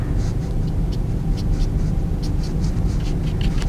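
Paintbrush strokes on canvas: short, light brushing scratches, several a second and irregular, as acrylic paint is flicked on in quick little strokes. A steady low hum lies underneath.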